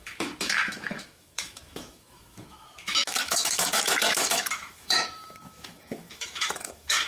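Eggs being beaten by hand with a wire balloon whisk in a stainless steel bowl: a quick run of clinking strokes, about eight a second, lasting under two seconds, then one sharp tap on the bowl that rings briefly. Softer knocks and taps around it, with cracking of eggs and handling of the bowl.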